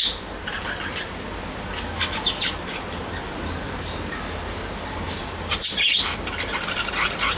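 A flock of budgerigars chirping and squawking: scattered short chirps, with a louder sharp call right at the start and another burst of calls about five and a half seconds in.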